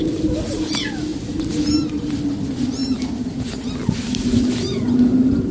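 A cat meowing repeatedly, short high-pitched cries about once a second, over a steady low hum.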